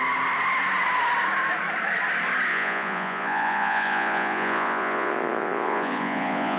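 Racing saloon cars at speed, engines running hard with tyres squealing. The engine note climbs in steps near the end.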